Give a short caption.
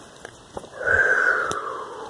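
A few faint clicks as a small screwdriver works a tiny screw in a plastic Beyblade energy layer.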